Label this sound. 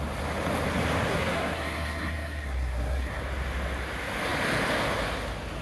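sea waves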